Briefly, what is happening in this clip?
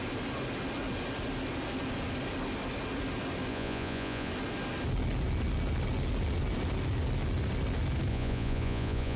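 C-17 Globemaster III's four Pratt & Whitney F117 turbofan engines, heard from inside the aircraft: a steady jet whine and rumble that changes tone a couple of times.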